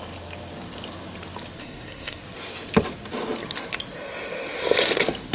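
A person slurping fish soup straight from the bowl: one short, loud slurp about four and a half seconds in, then a brief falling voiced sigh. Before it there is a quiet stretch with a single faint click.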